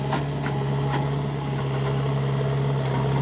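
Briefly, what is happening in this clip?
JCB 3DX backhoe loader's diesel engine running steadily while the backhoe arm digs and swings soil, its note dipping and recovering as the hydraulics take load.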